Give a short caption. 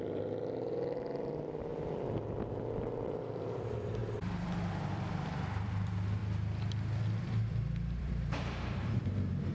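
Sports-car engine accelerating hard.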